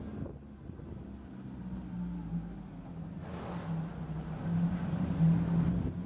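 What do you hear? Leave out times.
A car driving slowly through a concrete parking garage.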